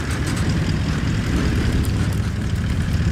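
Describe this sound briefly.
Engines of two Toyota LandCruiser 70-series four-wheel drives running as they drive slowly across grass: a steady low drone with no change in pitch.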